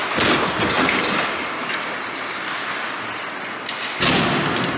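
Hockey rink practice noise: skate blades scraping on the ice, with two louder sudden bursts, one about half a second in and one just after four seconds.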